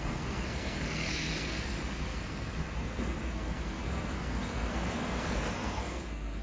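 Road traffic with heavy trucks: engines and tyre noise running steadily, with a brief louder hiss about half a second in.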